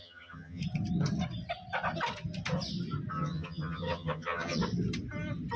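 Domestic chickens clucking in many short calls, over a low rumble that sets in about half a second in.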